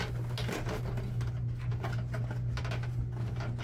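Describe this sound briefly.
Plastic clicking and creaking as hands pry and flex the plastic side panel of a Canon Pixma MX870 printer to free its clips.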